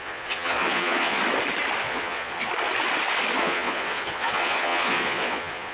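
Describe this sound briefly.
An axe chopping lake ice.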